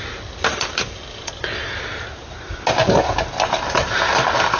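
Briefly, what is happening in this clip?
Light metal cookware of a Trangia stove clinking and knocking as the simmer ring is set over the spirit burner and the pans are stacked on the stove. There is a series of short, sharp clinks, grouped in clusters.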